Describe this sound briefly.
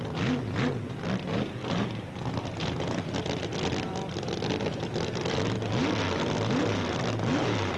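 Sand drag race cars' engines running and revving, their pitch climbing and falling again and again.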